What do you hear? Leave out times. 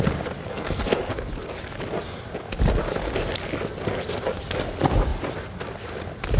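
Bare feet stepping and thudding on foam wrestling mats as two grapplers drill arm drags with a level change and penetration step.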